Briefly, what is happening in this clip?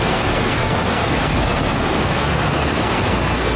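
A tall waterfall in full flow: a steady, dense rush of water falling down a rock face.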